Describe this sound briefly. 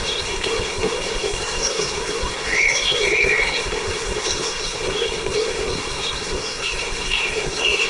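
Wild birds singing: several different birds chirping and trilling over a steady background hiss.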